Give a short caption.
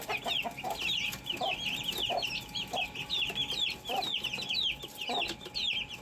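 Backyard chickens calling: a constant chatter of rapid, high-pitched peeps over scattered lower clucks.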